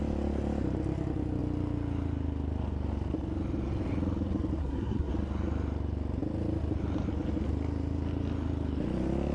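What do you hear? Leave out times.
Yamaha Raptor 700R sport quad's single-cylinder engine running under way over a rough dirt trail, its pitch rising and falling with the throttle, with rattle from the machine on the rough ground.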